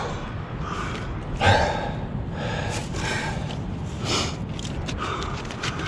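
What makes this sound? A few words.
breathing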